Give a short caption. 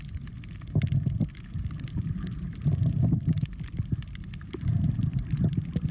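Underwater sound from a camera held by a snorkeler.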